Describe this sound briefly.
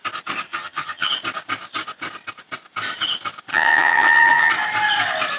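Animal sounds.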